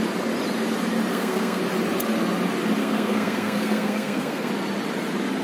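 A steady mechanical hum with a low drone and an even rushing noise.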